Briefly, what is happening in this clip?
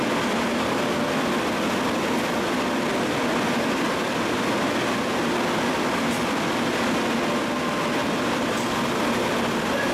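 Athens Metro train standing at the platform, its onboard equipment running steadily: a constant loud hiss and hum that does not rise or fall.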